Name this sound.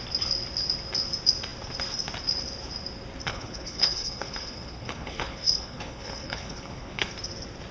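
cat claws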